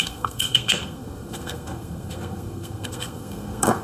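A pen writing on a paper tracker sheet: a few short scratchy strokes in the first second, then quiet, with one more brief rustle near the end.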